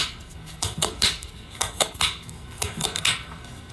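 Fingernails tapping on a phone's touchscreen: a string of about ten sharp, irregular clicks, some in quick pairs.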